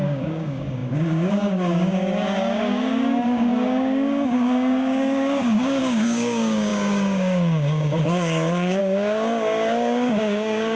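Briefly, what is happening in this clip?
Race car engine revving hard through a slalom course, its pitch climbing and dropping again and again as the car accelerates and slows between the cones.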